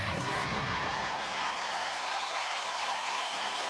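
Large studio audience cheering and applauding, starting suddenly and holding steady, with a brief low rumble in the first second.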